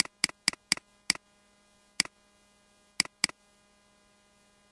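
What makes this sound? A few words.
clicks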